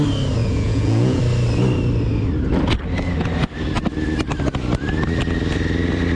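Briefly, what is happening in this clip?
Motorcycle engine revved in several quick throttle blips, rising and falling, to pop the front wheel up for a wheelie.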